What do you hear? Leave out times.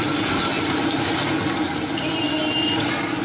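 Pork liver and tenderloin strips simmering in sauce in a wok, a steady low bubbling.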